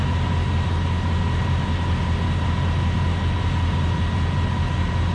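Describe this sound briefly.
Steady drone of the DynAero MCR01 ultralight's piston engine and propeller with rushing airflow, heard inside the cockpit in flight.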